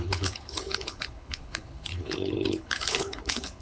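Clear plastic resealable treat pouch being handled and crinkled in the hands, a quick run of sharp crackles and clicks.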